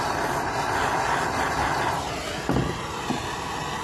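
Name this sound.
gas torch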